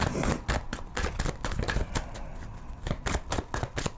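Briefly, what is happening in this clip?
A deck of tarot cards being shuffled by hand, an irregular run of quick card clicks and flutters.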